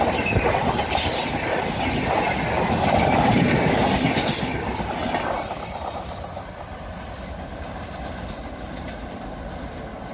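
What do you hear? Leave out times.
Coaches of a Rajdhani Express train rushing past at full speed close by: steady loud wheel-and-rail noise with a rush of air.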